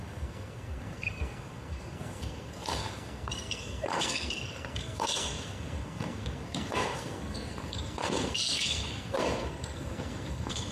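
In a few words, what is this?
tennis ball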